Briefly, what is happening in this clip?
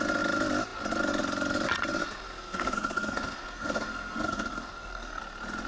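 Two-stroke dirt bike engine running on a trail ride, revving up and down again and again as the throttle opens and closes, with scattered short knocks.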